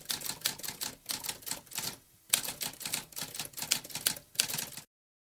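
Typewriter keys clacking in a quick, uneven run, with a brief pause about two seconds in. The typing cuts off suddenly about four and a half seconds in.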